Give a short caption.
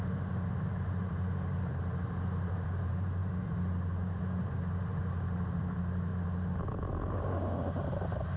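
Flex-wing microlight trike's engine and propeller droning steadily in flight.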